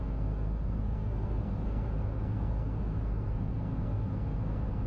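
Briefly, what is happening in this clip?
Steady drone of a light Cessna's piston engine and propeller heard inside the cockpit on final approach to land.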